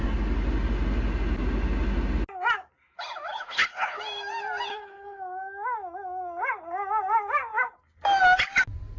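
Steady car-interior rumble for almost three seconds, then a small white Pomeranian howling: a long wavering howl that rises and falls in pitch for about five seconds, followed by two short, loud yips near the end.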